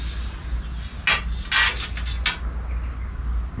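Aluminum bar and grill pieces handled and set down on a steel welding table: a few short metal clinks and scrapes, the first about a second in, over a low steady hum.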